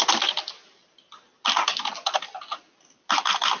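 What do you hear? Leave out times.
Fast typing on a computer keyboard.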